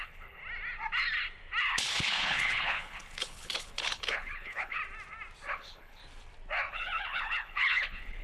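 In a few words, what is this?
coyote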